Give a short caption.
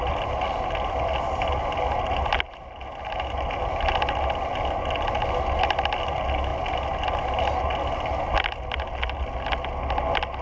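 Steady rushing wind and rolling rumble on a GoPro's microphone as it travels along a paved path, fluttering at the low end.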